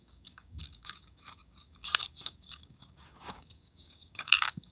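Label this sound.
clicking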